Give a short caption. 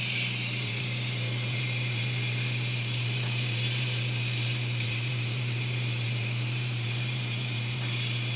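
Automated glass-vial handling line running: a vibratory bowl feeder hums steadily while glass micro vials rattle and clink along its track.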